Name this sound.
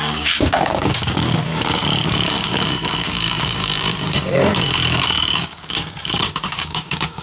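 spinning top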